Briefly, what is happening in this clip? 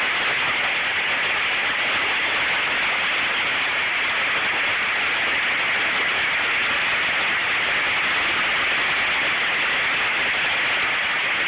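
Heavy rain hitting a covered patio roof: a loud, steady hiss with no let-up.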